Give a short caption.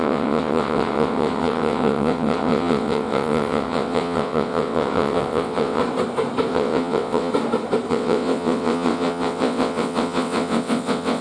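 BR Standard Class 4MT 4-6-0 steam locomotive No. 75078 working past with a rapid, steady beat of exhaust chuffs.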